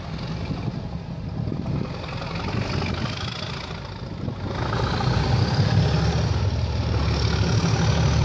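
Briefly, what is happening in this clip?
Class 37 diesel locomotive's English Electric V12 engine hauling a passenger train past, loud and heavy.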